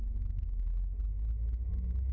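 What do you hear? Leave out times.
Cabin noise inside a vehicle driving on a wet road: a steady low rumble of engine and road noise.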